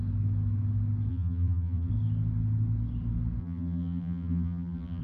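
A steady low hum, with faint short bird chirps repeating about once a second.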